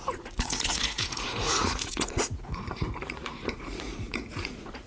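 Close-miked mukbang eating: a sausage coated in cheese sauce being bitten into, then chewed with wet, smacking mouth sounds and sharp clicks.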